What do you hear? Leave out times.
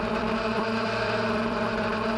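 Quadcopter drone's electric motors and propellers whirring steadily, heard close up through the drone's own onboard camera, in several overlapping pitches.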